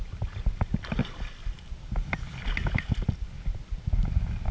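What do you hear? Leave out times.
A hooked pike thrashing and splashing at the water surface right beside a float tube, in repeated irregular bursts over a low rumble.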